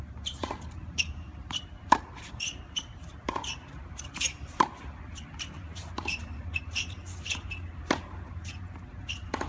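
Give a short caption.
Tennis rally on a hard court.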